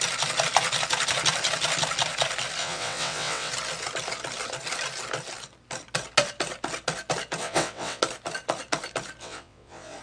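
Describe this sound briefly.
Wire whisk beating egg yolks and granulated sugar by hand in a glass bowl: a fast, steady scraping rattle of the wires against the glass.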